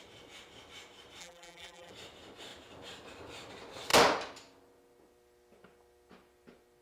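Hand sawing of wood with a coarse-toothed bow saw, the piece held in a bench vise: even rasping strokes at about three a second. About three and a half seconds in there is a single loud knock, after which the sawing stops and only a few faint clicks follow.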